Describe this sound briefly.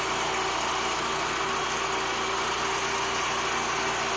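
BCS walk-behind tractor's engine running steadily at working speed, driving a Zanon 40-inch finish mower through grass.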